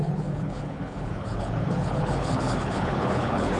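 Marker pen writing on a whiteboard: a run of faint, short strokes that begins about one and a half seconds in.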